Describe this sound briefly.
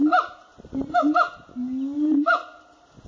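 Siamangs calling.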